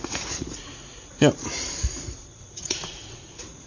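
A hand rummaging inside a fabric tool bag, feeling for a loose driver bit. There is faint rustling and a few small clicks.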